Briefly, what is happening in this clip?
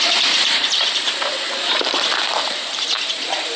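Outdoor ambience: a steady rustling hiss with short bird chirps scattered through it.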